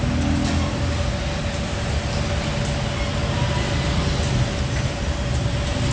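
Street traffic rumbling, motorbikes and cars passing, with a constant steady hum underneath.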